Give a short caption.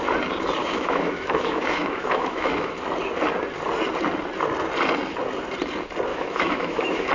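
A cow being milked by hand: quick rhythmic squirts of milk hitting a plastic bucket of frothy milk.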